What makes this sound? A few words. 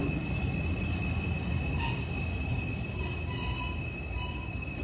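subway train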